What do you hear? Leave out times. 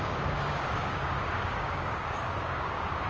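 Steady outdoor background rumble and hiss, with faint, short, high bird calls scattered through it.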